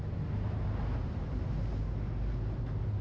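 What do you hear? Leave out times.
Boat engine running with a steady low hum under wind buffeting the microphone and water rushing past the hull while the boat steams out.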